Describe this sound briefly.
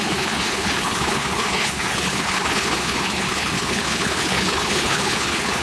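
Concrete mixer truck's diesel engine running steadily, driving the turning drum as it discharges wet concrete down the chute.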